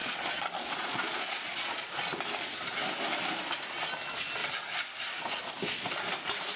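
Shovels scraping and lumps of hard material clinking and knocking as a heap is shovelled on a steel trailer bed, with many small knocks and clinks running together.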